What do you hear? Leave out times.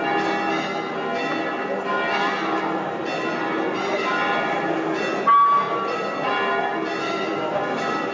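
Church bells pealing continuously, many strokes ringing over one another.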